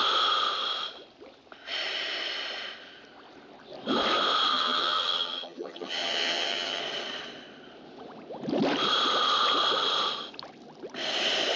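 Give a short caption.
A person breathing slowly and heavily, close up.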